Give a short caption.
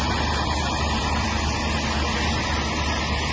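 Fire-truck engines and pumps running steadily while water cannons spray, with a constant rushing hiss over a low engine hum.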